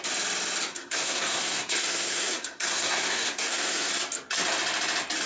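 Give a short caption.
Western Electric step-by-step (Strowger) line finder switches running: a loud, rapid mechanical clatter of stepping magnets and relays driving the wipers across the contact bank.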